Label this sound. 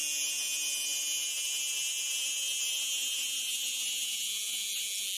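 insects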